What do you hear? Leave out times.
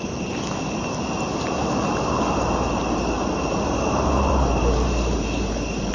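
Evening outdoor ambience: insects trilling steadily at two high pitches.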